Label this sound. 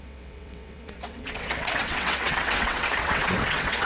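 applause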